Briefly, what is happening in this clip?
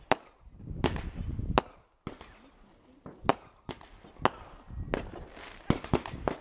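Consumer fireworks going off.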